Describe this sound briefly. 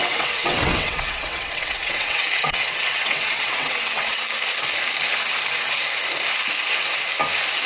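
Food sizzling in a frying pan.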